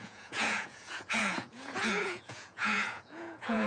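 Heavy panting: about five loud, gasping breaths, roughly one every 0.7 s, each with a short voiced catch, from someone out of breath after a struggle.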